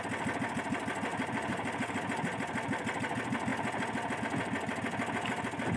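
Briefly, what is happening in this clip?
Small inboard engine of a motorized outrigger fishing boat (banca) running steadily under way, an even, fast chugging with no change in speed.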